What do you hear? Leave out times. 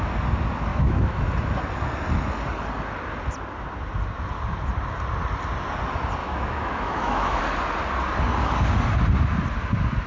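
Wind gusting on the microphone, with road traffic.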